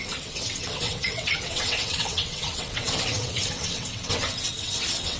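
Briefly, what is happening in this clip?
Cold water running from a kitchen tap into a stainless steel sink as steel spoons, a ladle and cups are rinsed by hand, with repeated clinks and clatters of utensils against each other and the sink.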